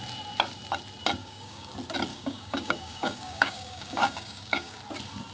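Metal spatula scraping and knocking against a frying pan as stir-fried noodles are tossed and stirred to work the spice mix through, in irregular strokes about every half second, over a light sizzle of frying.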